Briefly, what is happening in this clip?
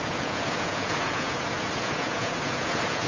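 Steady rush of water from high-pressure spray nozzles and water pouring into rinse tanks.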